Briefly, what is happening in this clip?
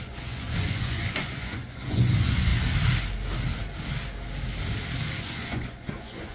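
Paint roller on an extension pole rolling wet paint across a ceiling: a sticky, rubbing swish that swells and fades with each back-and-forth stroke.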